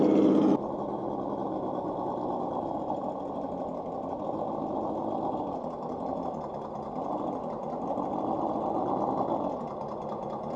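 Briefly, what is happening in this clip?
Electric motor and gear drive of a scale RC crawler truck whining as it climbs over roots, the pitch rising and falling again and again with short pushes of the throttle.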